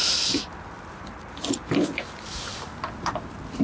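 Body access panel over the air intake of a compact multi-purpose tractor being unlatched and pulled open by hand: a few light clicks and knocks, the loudest about two seconds in.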